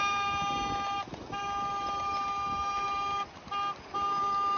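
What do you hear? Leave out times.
Ride-on miniature diesel-outline locomotive's horn, a two-note chord sounded long, long, short, long: the grade-crossing signal.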